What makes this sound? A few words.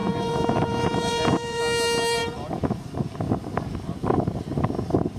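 brass instrument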